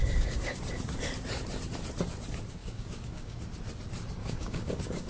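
A hand rubbing a cat's belly fur: a soft, steady rubbing and rustling.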